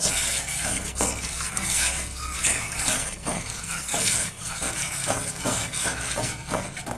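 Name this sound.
spoon stirring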